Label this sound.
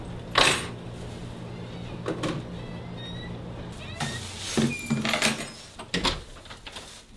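door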